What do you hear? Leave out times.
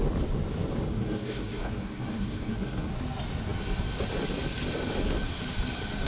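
Spice paste and leaves frying in oil in a pan over a wood fire.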